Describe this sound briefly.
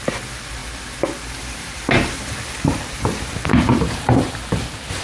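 Diced onions and carrots sizzling in a little oil in a non-stick frying pan, with a wooden spatula scraping and knocking against the pan as they are stirred.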